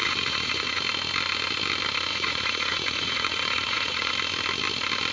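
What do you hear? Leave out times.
Seagate ST51080N SCSI hard drive seeking continuously under a disk performance test, a dense steady chatter over the spindle whine.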